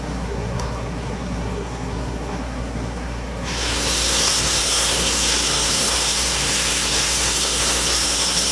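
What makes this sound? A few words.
angle grinder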